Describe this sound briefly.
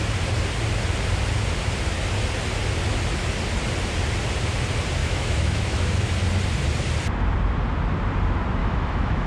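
Steady rushing noise of water pouring over a low dam spillway, with a strong low rumble.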